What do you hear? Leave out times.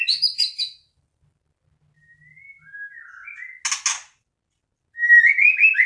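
White-rumped shama (murai batu) singing in four short phrases with pauses between. The phrases are quick warbled whistles, some ending in harsh, scratchy notes.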